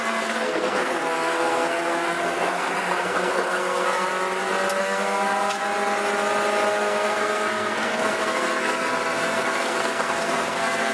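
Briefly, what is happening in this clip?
Spec Miata race car's four-cylinder engine heard from inside the cockpit under hard acceleration, its revs rising in long climbs broken by a few sudden drops.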